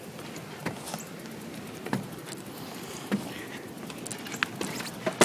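Bicycle rolling over a wooden boardwalk: a faint steady noise broken by scattered light knocks and clicks as the wheels cross the planks, with a few louder knocks near the end.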